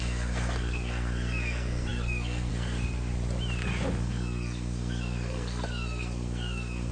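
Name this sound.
bird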